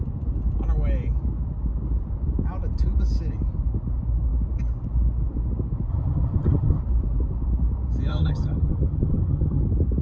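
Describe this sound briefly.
Car road and wind noise heard inside the cabin: quiet as the car moves off.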